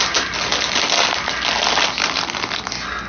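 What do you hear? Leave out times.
Plastic bag crinkling as it is handled.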